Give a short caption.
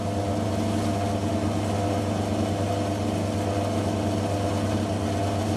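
Myford ML7 lathe running steadily, set up for milling, its motor and drive making a steady hum.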